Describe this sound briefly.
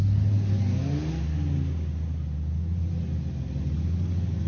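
Lifted Jeep Wrangler's engine revving in repeated bursts as it crawls up a steep, rutted rock-and-clay trail. The revs rise and fall over and over.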